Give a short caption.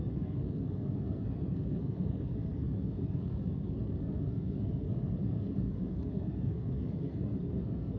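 Steady low rumble of an Embraer 175 airliner in flight, its twin GE CF34-8E turbofans and the airflow heard from inside the passenger cabin.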